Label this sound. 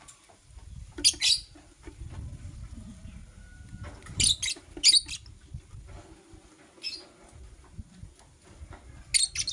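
lovebird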